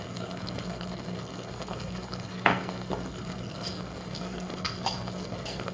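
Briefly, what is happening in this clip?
Chicken hearts and vegetables simmering in a soy-vinegar sauce in a metal pot, a steady bubbling hiss.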